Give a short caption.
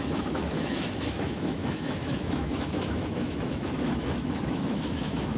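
Passenger train running along the line, heard from a carriage window: a steady, loud rumble of the wagons on the rails.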